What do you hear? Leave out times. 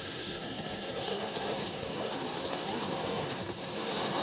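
Small Lego electric motor whining steadily as it drives a Lego Technic model engine, its plastic gears and pistons turning; the whine dips briefly now and then.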